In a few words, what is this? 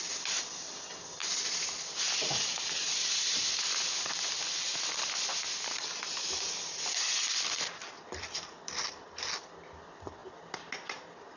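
knife chopping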